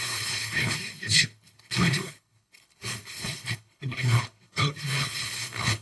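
An Andy's Box ghost box putting out choppy bursts of garbled, voice-like sound, each under a second long, broken by short gaps. The user hears the words 'Tell Beth' and 'And by Rock Rodeo' in it and takes them for a message from his late father.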